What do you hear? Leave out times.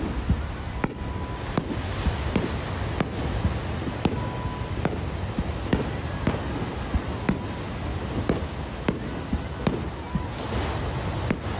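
Fireworks display: aerial shells bursting in sharp bangs at irregular intervals over a low rumble.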